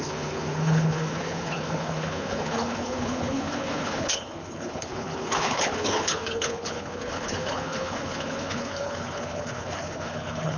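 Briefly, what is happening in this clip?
Zipline trolley pulleys running down steel cables: two overlapping whines that rise slowly in pitch as the riders pick up speed. A few sharp clicks or knocks come in between.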